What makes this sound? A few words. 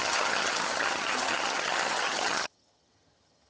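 applause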